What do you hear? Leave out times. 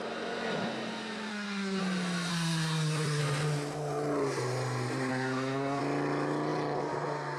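Ford Focus ST hill-climb race car's engine revving hard, its pitch climbing under acceleration and dropping again several times as it lifts and shifts for the bends, over a few passes as it approaches and goes by, with tyre hiss from the wet road.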